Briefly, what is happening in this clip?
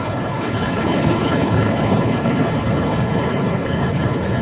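EMD F-unit diesel locomotive running with a steady low engine rumble.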